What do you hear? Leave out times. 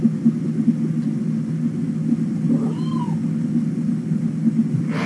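Kittens at play.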